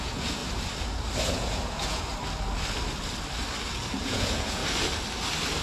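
Footsteps shuffling through dry fallen leaves, a rustle about every three-quarters of a second, with wind buffeting the microphone.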